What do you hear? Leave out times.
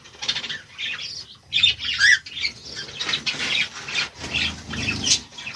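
Cockatiels in breeding cages chirping and calling in many short, high notes, with wings flapping.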